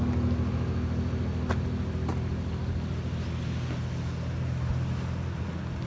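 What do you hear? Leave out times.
A motor vehicle engine running at idle.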